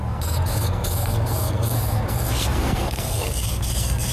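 Aerosol can of VHT paint spraying in short bursts: a hiss that starts about half a second in and breaks off briefly again and again, over a low steady hum.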